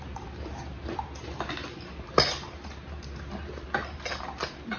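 Scattered clinks and knocks of a metal spoon against ceramic bowls and dishes at a meal table, with one sharp knock about halfway through and a quicker run of clinks near the end.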